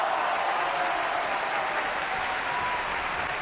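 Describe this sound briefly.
Steady applause from an audience, a dense even clatter of many hands clapping.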